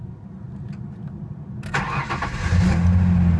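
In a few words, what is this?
truck engine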